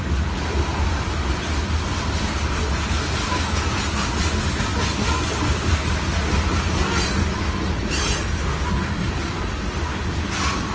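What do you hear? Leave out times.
Freight train of covered hopper cars rolling past: a steady low rumble of steel wheels on rail with running clickety-clack as they cross the rail joints, and a few sharper high clicks along the way.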